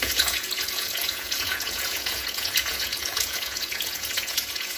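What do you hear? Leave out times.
Hot water from a kitchen faucet's multi-stream spray head pouring steadily into a stainless steel sink basin and down the drain, flushing grease from a clogged drain pipe.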